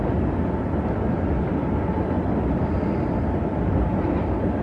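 Freight train cars rolling past, a steady low rumble with no distinct clicks or horn.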